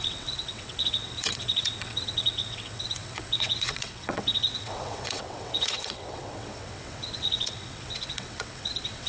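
Scattered sharp clicks from a Ruger 10/22 .22 rifle fitted with a Huntertown Arms Kestrel 556 suppressor, as it is fired with subsonic rounds and then unloaded, the loudest click about five and a half seconds in. Behind them, insects chirp in a steady pulsing trill.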